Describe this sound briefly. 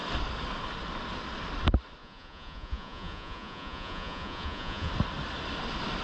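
Whitewater rapids rushing and splashing close around a kayak, with wind buffeting the GoPro's microphone.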